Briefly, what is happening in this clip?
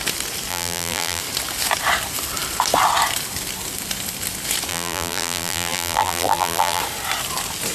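Bacon sizzling steadily in a frying pan over a campfire. About six short bouts of a knife sawing through a crusty loaf, with the blade clicking against the wooden board, stand out above it.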